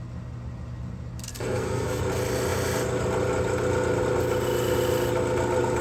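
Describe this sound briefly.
Skew chisel cutting a spinning wooden handle blank on a wood lathe: uneven rasping and scraping of the edge on the wood.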